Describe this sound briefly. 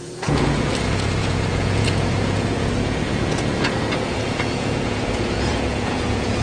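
A car running and rolling slowly.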